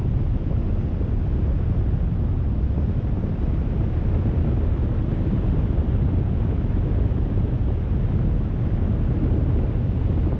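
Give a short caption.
Wind from a paraglider's flight rushing over the camera microphone as a steady, low rumbling noise.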